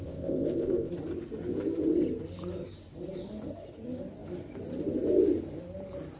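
Domestic pigeons cooing, a run of overlapping low, warbling coos coming about once a second, with faint high chirps above them.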